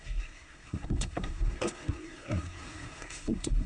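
Sharp knocks and thumps on a bass boat's deck as the anglers move about and a landing net is grabbed and swung, a cluster about a second in and another near the end.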